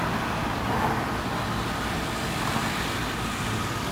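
Steady street traffic noise from passing road vehicles.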